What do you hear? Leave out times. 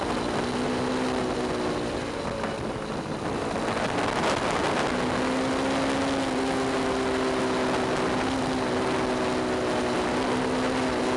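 Rushing wind and rolling noise of a recumbent trike coasting fast downhill on asphalt.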